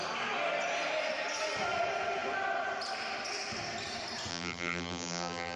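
Youth basketball game in a sports hall: the ball bouncing on the wooden court and players' shoes on the floor, under a steady mix of players' and spectators' voices calling out, all reverberating in the hall.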